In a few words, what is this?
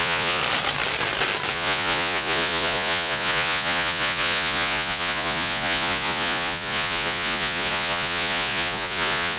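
firecrackers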